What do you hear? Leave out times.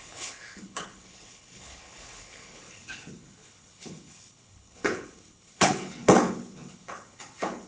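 Irregular sharp clacks and knocks, some coming in quick clusters, from a toddler's plastic toy golf club and toys knocking about.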